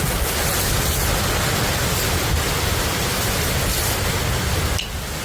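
Wind buffeting the microphone outdoors: a steady rushing noise with a fluttering low rumble. A single sharp click comes about four and a half seconds in, and the rush drops a little after it.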